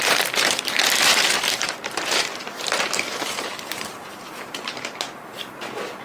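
Plastic wrapping crinkling and rustling as a handbag is pulled out of it. The crinkling is busy for about the first three seconds, then thins to a few faint rustles.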